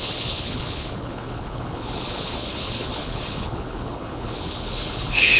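Hair being brushed: three long, soft brushing swishes, each about a second and a half, with short pauses between. A short, steady high tone comes in near the end.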